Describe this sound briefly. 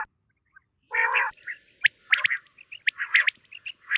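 Common quail calling: fast runs of short, high chirping notes, crowded and overlapping.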